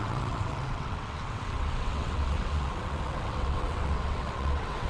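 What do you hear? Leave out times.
Road traffic with heavy vehicle engines running steadily.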